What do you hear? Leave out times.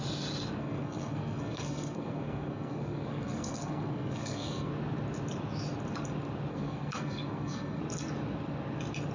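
Fingers mashing and mixing rice with curry on a steel plate.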